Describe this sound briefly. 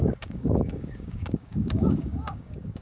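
Three soccer balls being juggled by hand.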